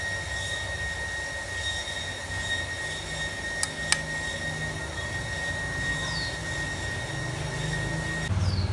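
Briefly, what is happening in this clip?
Steady low rumble under a constant high whine.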